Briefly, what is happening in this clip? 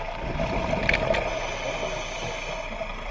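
Scuba diver's regulator breathing underwater, heard through a camera housing.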